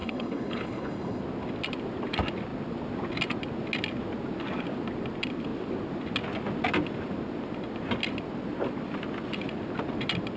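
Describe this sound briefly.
Water washing against a small fishing boat, with scattered light clicks and knocks as fishing tackle is handled aboard.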